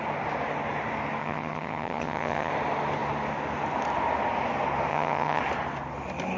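Steady road traffic noise with a low, even engine hum underneath.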